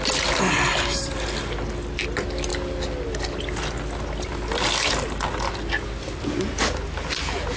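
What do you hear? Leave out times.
Water poured from an aluminium kettle over a plucked chicken and splashing into a plastic basin as the bird is rinsed by hand. It comes in several short pours, with a few sharp clicks between them.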